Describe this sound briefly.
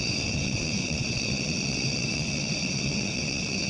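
Night insect chorus of crickets or katydids: a steady, high-pitched trilling drone that holds without a break, over a low steady rumble.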